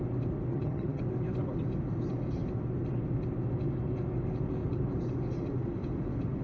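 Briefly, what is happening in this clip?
Steady road and engine noise of a car cruising on a highway, heard from inside the cabin: a continuous low rumble and hum.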